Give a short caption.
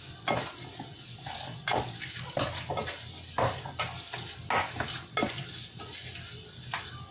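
Spoon stirring a raw ground-meat meatball mixture in a glass bowl.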